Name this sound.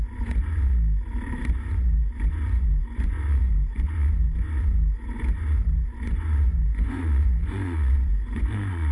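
motorcycle engine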